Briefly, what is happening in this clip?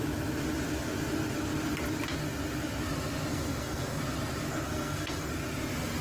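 A steady mechanical hum, like a fan running, with about five sharp clicks of a wooden spatula against a frying pan as mushrooms and chicken are stirred.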